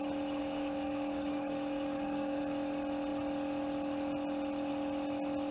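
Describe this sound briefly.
A steady machine hum with a clear pitch, running evenly without change, typical of an electric motor or appliance running in the shop.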